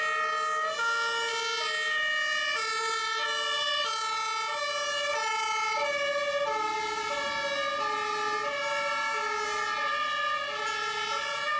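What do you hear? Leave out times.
Two-tone sirens (Martinshorn) of several German fire engines sounding together, out of step with one another, so the high-low pairs overlap into a dense alternation. They start abruptly.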